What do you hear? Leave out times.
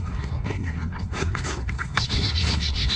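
A horse munching grain feed from a rubber tub: soft crunching of the grain and lips and muzzle working in the tub.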